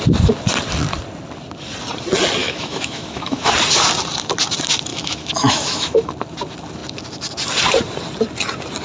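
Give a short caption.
Scattered small clicks, rustles and light wet patter of hands handling a fishing hook and line over a bucket of wet green moss bait.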